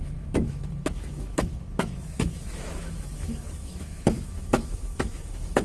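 A small hand-held object struck repeatedly against hardened lumps of dried red dirt to break them, sharp knocks about twice a second with a pause of more than a second in the middle, ten strikes in all. The dirt has dried hard and will not crumble by hand.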